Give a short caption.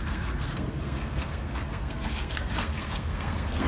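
Gloved hands pressing and smoothing wet castable refractory into formwork around anchor studs: faint rubbing and small scraping sounds, with scattered light clicks over a low steady background rumble.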